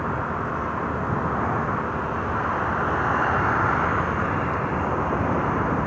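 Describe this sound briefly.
Steady wind and road noise while riding a motor scooter, with engine noise running underneath.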